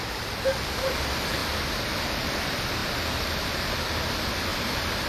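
Steady rushing of river rapids over rocks, a continuous even noise of fast-flowing water.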